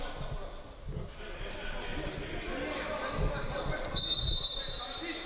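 Futsal ball thudding on the hard indoor court as it is kicked and bounces, with players calling out, echoing in a large sports hall. A steady high tone sounds for about a second and a half near the end.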